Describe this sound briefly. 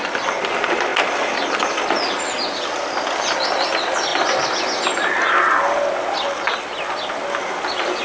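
Model train running along the track.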